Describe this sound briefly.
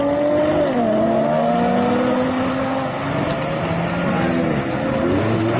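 Sports cars (a Porsche 911, an Audi R8 and a Ferrari 458 Italia) accelerating away one after another, engines revving up with the pitch climbing and dropping back at each gear change.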